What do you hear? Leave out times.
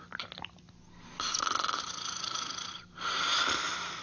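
Loud snoring.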